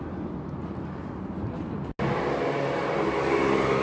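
Steady city street traffic noise. It drops out for an instant about halfway through and comes back louder.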